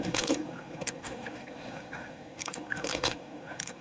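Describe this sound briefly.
Small plastic beads clicking against each other and a plastic dish as they are picked out by hand and threaded onto clear elastic cord: irregular sharp clicks.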